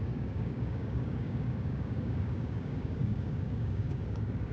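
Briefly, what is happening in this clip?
Steady driving noise inside a moving car's cabin.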